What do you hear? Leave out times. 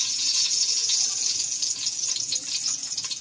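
Cooking oil sizzling and crackling as it heats in a metal pot, the hiss fading steadily.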